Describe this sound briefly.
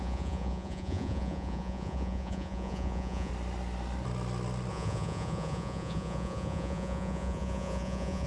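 Diesel engines of a JCB 3DX backhoe loader and a tractor running steadily, the engine note shifting a few times.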